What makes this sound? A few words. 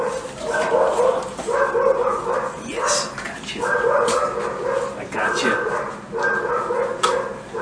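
dog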